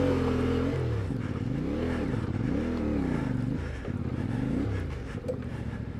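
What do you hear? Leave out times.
CFMOTO 450MT's parallel-twin engine revving up and dropping back again and again as the throttle is worked.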